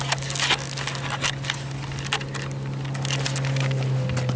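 A steady low motor hum, rising slightly near the end, with irregular clicks and crackles over it.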